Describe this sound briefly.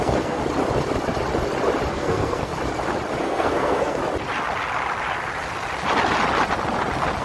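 A motorbike riding along a road, its engine and road noise under heavy wind buffeting on the microphone.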